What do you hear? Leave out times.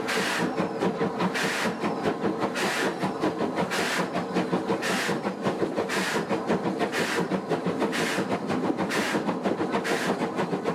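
Three-cylinder Bulleid Light Pacific steam locomotive 34046 Braunton getting away from a station, heard from a carriage behind it.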